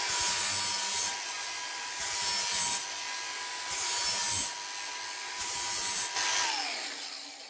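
Angle grinder with a flap disc sharpening a steel lawnmower blade: the motor runs with a steady whine while four louder grinding passes along the blade's edge come and go. Near the end it is switched off and the whine falls as the disc spins down.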